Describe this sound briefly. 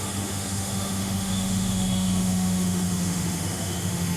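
Luxor WM 1042 front-loading washing machine spinning an unbalanced load on its 800 rpm spin cycle: a steady low hum with a faint motor whine that slowly falls in pitch.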